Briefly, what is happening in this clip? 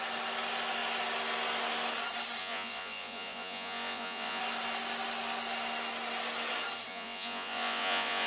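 Steady mechanical whirring of a motor-driven gyroscopic inertial thruster as its gyro assembly spins. A steady hum runs under it.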